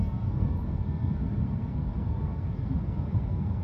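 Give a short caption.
Steady rumble of an Akita Shinkansen Komachi train running at speed, heard from inside a passenger car: wheels and running gear on the track, with a few faint clicks.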